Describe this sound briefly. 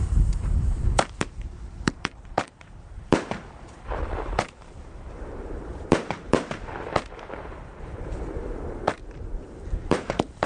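Fireworks going off.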